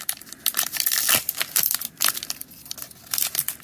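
Foil card booster pack wrapper being torn open and crinkled in the hands, a run of irregular sharp crackles that is loudest about a second in.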